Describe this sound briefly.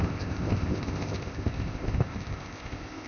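Kubota KX040-4 mini excavator's diesel engine running steadily at low speed, with a continuous low rumble and irregular knocking.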